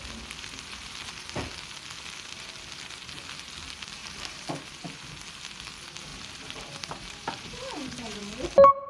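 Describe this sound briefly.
Steak sizzling in a hot iron skillet: a steady frying hiss, with a few light clicks.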